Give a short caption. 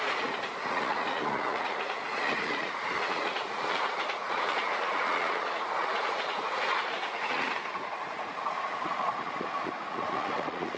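Shaan-e-Bhopal Express passing at speed.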